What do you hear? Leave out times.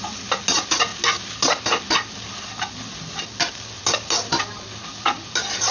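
A spatula scraping and knocking against a nonstick wok while stir-frying instant noodles, over a steady faint sizzle.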